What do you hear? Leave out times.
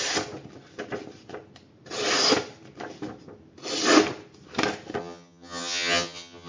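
Camillus Guise Camo folding knife slicing into material in a cutting test.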